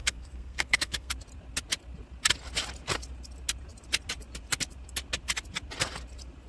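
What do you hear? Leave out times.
Cardboard jigsaw puzzle pieces being sorted by hand and dropped into plastic puzzle sorter trays.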